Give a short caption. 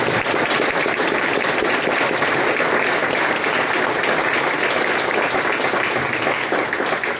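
Audience applauding.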